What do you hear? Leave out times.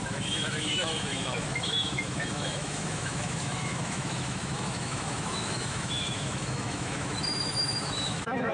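Many motorcycle engines running together as a slow rally moves along a road, a steady low hum under crowd voices.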